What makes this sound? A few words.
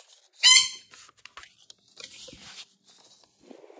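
bird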